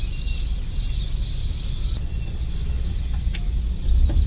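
Houseboat engine running with a steady low rumble that grows louder about four seconds in as the throttle is opened. Faint bird chirps and two sharp clicks near the end.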